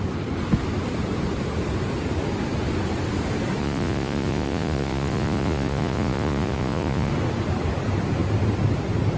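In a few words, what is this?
rushing noise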